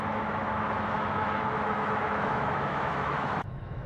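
A steady outdoor noise with a faint hum cuts off suddenly near the end. It gives way to the quieter, growing low rumble of an approaching Amtrak passenger train.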